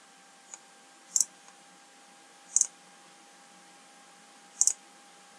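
Computer mouse buttons clicking: three short, sharp clicks about a second and a half apart, with a fainter tick just before the first, over a faint steady hum.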